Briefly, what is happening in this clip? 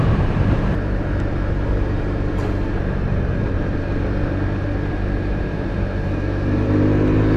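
Suzuki Gixxer 250's single-cylinder engine pulling under load while riding, its pitch climbing and dropping back sharply at each upshift, several times over.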